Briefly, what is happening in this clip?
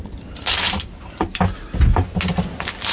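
Dishes, plates and cutlery clattering and clinking while a breakfast table is laid.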